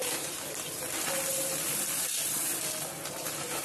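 Dry whole masoor lentils pouring from a plastic bag into a metal pressure-cooker pot: a steady hissing rattle of grains falling on metal, with one louder rustle a little past halfway.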